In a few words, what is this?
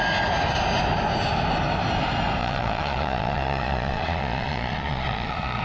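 jet aircraft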